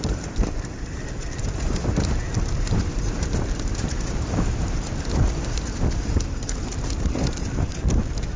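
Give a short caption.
Trials motorcycle ridden slowly over rough, stony grass, its engine running at low revs under irregular knocks and rattles as the bike jolts over bumps.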